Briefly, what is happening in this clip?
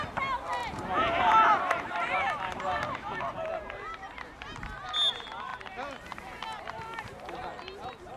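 Several people calling and shouting at once in the open air: soccer players and spectators, none of the words clear.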